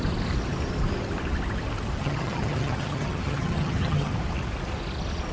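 Steady rain ambience with a constant, uneven low rumble underneath.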